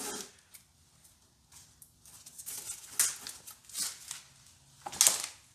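Scattered clicks, scrapes and rustles of the old motorized antenna's cable, tape tied to its end, being handled and pulled out through the fender well. A louder scrape comes about five seconds in.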